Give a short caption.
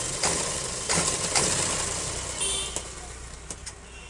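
Cloth strips rustling and clicking as they are handled, over a low steady rumble.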